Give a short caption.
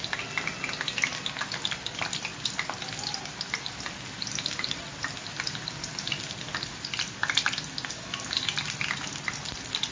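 Besan (gram-flour) pakoras deep-frying in hot oil in an aluminium pan: a steady sizzle full of small crackles and pops.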